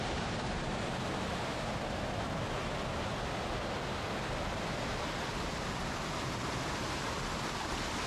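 Steady rushing noise of a large waterfall plunging into a pool, after a brief total dropout at the very start.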